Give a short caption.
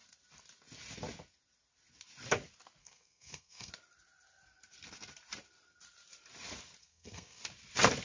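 Irregular rustling, crackling and tearing, broken by scattered sharp knocks and taps.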